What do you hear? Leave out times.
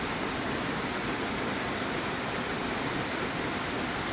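Steady rushing of flowing water, like water pouring through a weir, with faint high chirps of small birds a few times.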